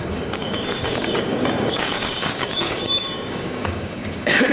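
Light clinks of cutlery on glassware with the glass ringing on, over the murmur of a dining hall. Near the end there is a short, louder sound of a man's voice.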